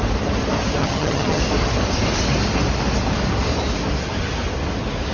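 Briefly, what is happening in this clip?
A freight train of autorack cars rolls steadily past, making a continuous rumble of wheels on rails with a few faint clicks.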